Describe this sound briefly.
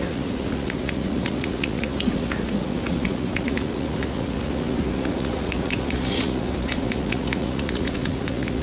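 Pet rabbit lapping and licking applesauce from a paper plate.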